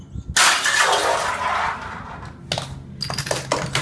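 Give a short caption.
Ice being broken up.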